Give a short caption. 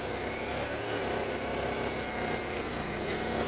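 ATV engine running steadily as it is ridden along a forest trail.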